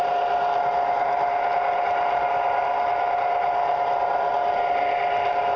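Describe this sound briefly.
Tinplate model train running steadily on its track, heard from on board: a constant whine from the electric motor and gearing over the rumble of wheels on the rails.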